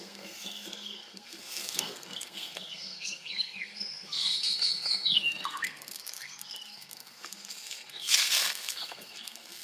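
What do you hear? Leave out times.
Birds chirping and singing in short, repeated, pitch-sliding phrases over a faint steady low hum.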